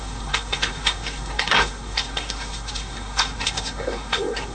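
Irregular small clicks and taps, with one louder click about two seconds in, from a small screwdriver on the board's trimmer potentiometer and fingers handling the little LED circuit board on a cutting mat.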